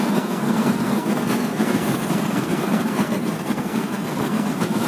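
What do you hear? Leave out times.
Steady road noise heard inside a car's cabin while it drives along a highway: an even hum of tyres and engine with no changes or distinct events.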